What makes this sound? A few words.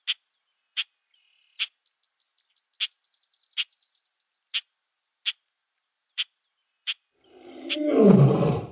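roar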